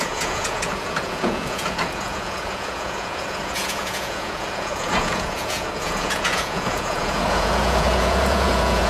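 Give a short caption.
Tatra off-road truck's diesel engine working under load as the truck crawls over rocks.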